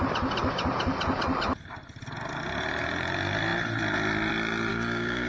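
Small go-kart engine running with a rapid even chug of about eight beats a second. After a cut about one and a half seconds in, the engine revs up, rising in pitch, and holds steady as the kart drives.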